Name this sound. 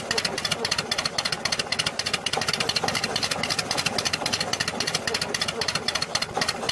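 tractor engine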